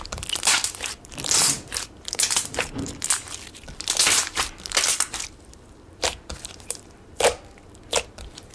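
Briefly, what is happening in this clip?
Slime being squeezed, poked and stretched by hand, giving dense runs of crackling clicks and pops with a couple of short pauses.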